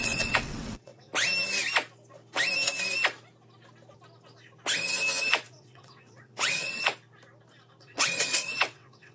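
Air drill run in six short bursts, each under a second: it spins up to a steady high whine and stops, final-drilling holes to size through clecoed aluminum bulkhead halves and attach bars.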